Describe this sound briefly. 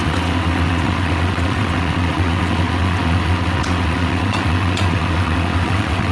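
A metal spoon stirring chicken pieces in a thick yogurt marinade in a bowl, with a few light taps of the spoon against the bowl scattered through, over a steady low hum.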